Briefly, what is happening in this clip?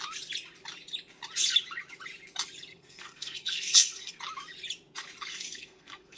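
Budgerigar chattering: a continuous run of short, sharp chirps and squawks, some much louder than others.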